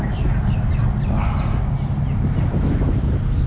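Birds calling, many short repeated calls overlapping, over a steady low rumble.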